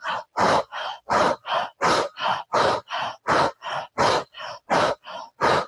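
A woman breathing hard and fast in and out through the mouth in a quick, energizing breathwork drill: an even rhythm of about three breath sounds a second, alternating louder and softer.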